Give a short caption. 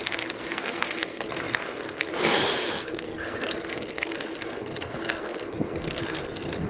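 A bicycle rolling along a tarmac road, with dense rapid ticking from its freewheel ratchet and rattling from its parts over the tyre noise.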